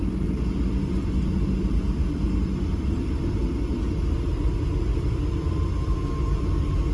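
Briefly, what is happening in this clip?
Boeing 737-700 cabin noise heard from a window seat over the wing: a steady low rumble from its CFM56-7B jet engines.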